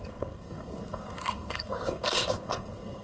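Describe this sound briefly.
Close-miked chewing of a hand-fed mouthful of rice and fish curry: soft wet mouth noises with a few sharp smacks or bites.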